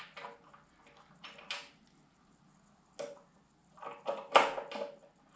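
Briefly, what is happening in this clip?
Screws being driven in by hand to fit a metal finderscope bracket onto a telescope tube: scattered clicks, light knocks and scraping of screwdriver, screws and bracket, with a few sharper clicks.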